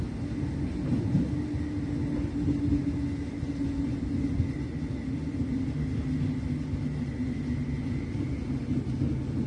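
Interior running noise of a Merseyrail Class 507 electric multiple unit in motion: a steady rumble with a steady droning tone, and a faint higher whine that grows stronger in the second half.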